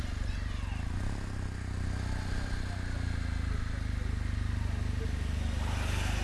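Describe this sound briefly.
Kawasaki W800's air-cooled parallel-twin engine running at low speed, its pitch rising and falling as it is revved and pulls away a couple of times, heard from the rider's position.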